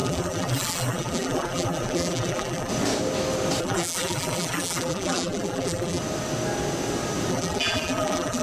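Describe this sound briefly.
Steady machine-shop machinery noise.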